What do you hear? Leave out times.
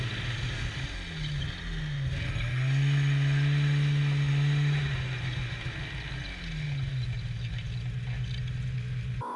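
Snowmobile engine running under way, its pitch rising and falling with the throttle under a strong hiss.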